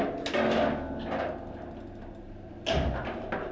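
Knocks and clatter on a foosball table after a goal: two sharp knocks just after the start, then the ball rattling and rolling in the table, and another sharp knock about two and a half seconds in.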